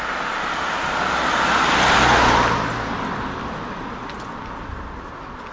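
A road vehicle passing close by, its tyre and engine noise rising to a peak about two and a half seconds in, then fading away.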